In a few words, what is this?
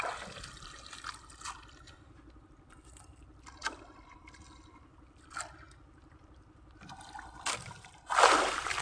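water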